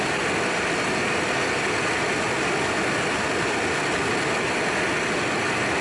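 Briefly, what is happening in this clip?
A 500,000 BTU torch burning steadily: a loud, even rush of flame that holds without a break.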